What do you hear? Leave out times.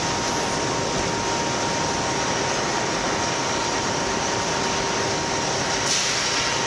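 Steady, loud drone of foundry machinery with a constant high whine.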